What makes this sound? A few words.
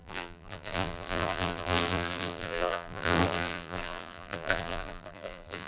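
cocktail shaker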